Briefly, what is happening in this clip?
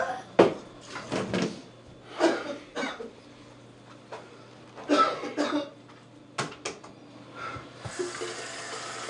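A man coughing and gasping in short bursts, with several sharp knocks among them.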